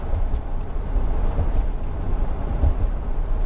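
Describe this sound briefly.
Steady road noise inside a camper van's cab cruising at about 44 mph: a constant deep rumble of tyres and engine with a duller hiss above it.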